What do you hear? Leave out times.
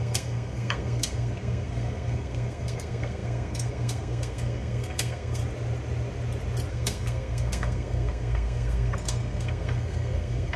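Steady hum of a running fan with scattered light clicks and taps from hand work on the transmission and its straps under the truck.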